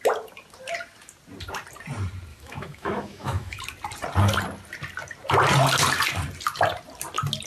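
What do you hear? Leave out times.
Bath water splashing and sloshing in irregular bursts as a baby floating in an inflatable neck ring kicks in the tub, with several louder splashes among quieter lapping.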